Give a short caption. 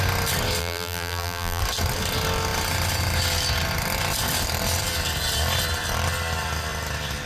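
An engine running, its pitch rising and falling again and again, with clicks and rattles of machinery over it.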